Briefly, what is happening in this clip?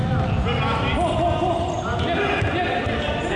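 Indoor futsal being played on a wooden sports-hall floor: repeated ball kicks and bounces against the boards, with players calling out indistinctly in the reverberant hall.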